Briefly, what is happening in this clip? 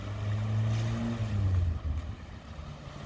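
Historic cars' engines revving as they drive off.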